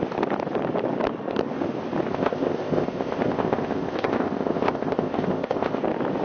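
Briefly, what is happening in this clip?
Distant GE90 jet engines of a Boeing 777-300ER running on the runway: a steady, noisy rumble with frequent crackles, mixed with wind buffeting the microphone.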